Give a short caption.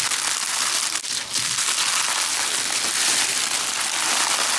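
Small clear plastic bags of diamond-painting drills crinkling and rustling as they are handled and shuffled by hand.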